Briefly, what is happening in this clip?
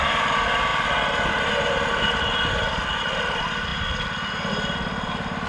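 Small motor running steadily at even speed: a high whine with many overtones over a fast low pulsing.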